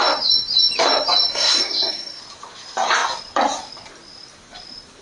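A cardboard mobile phone box being slid open and handled: several short rustling scrapes over the first four seconds. Through the first two seconds a bird chirps rapidly in high, quick two-note calls.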